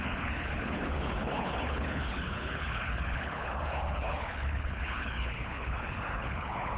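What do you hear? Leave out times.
Road traffic on a multi-lane road.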